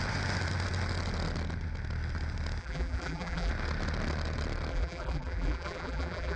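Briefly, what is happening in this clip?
Stock car's engine running hard at racing speed, heard from a camera mounted on its hood.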